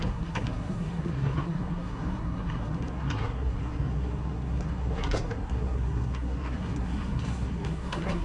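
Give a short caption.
Hydraulic excavator's diesel engine running under load while digging a trench, swelling and easing as the hydraulics work.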